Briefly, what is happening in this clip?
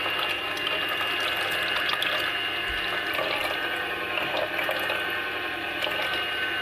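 Vertical slow juicer running: a steady motor hum and whine, with the auger crackling and crunching as it presses fruit and carrot.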